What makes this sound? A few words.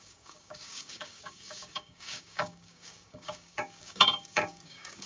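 ratchet strap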